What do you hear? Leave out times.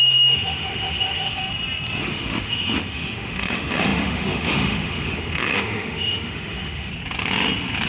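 A mass of motorcycles running together with a low engine rumble.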